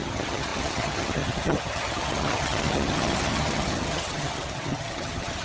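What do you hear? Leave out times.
Wind buffeting the microphone over waves sloshing against the jetty rocks.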